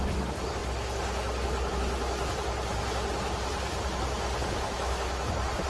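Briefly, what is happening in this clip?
Boat engine running steadily, a constant low rumble under a rushing noise.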